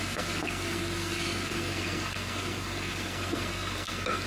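Metal spoon clicking and scraping against a white rice bowl in a handful of short, sharp knocks while scooping soft egg-and-ankake rice. Quiet wet eating sounds lie underneath, over a steady low room hum.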